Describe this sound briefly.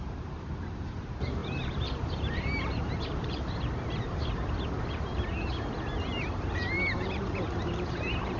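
A group of waterbirds calling.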